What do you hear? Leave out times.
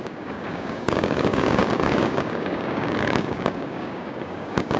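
Fireworks display.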